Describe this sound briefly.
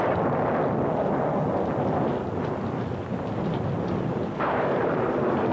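Thunder in a rainstorm.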